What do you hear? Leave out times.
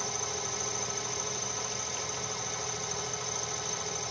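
Metal lathe running with a turning tool cutting across the face of a small metal brake drum, a steady machine hum topped by a high cutting whine.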